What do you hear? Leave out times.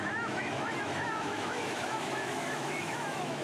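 A pack of dirt-track modified race cars with V8 engines running together, loud and continuous, many engines revving and falling back in overlapping pitches.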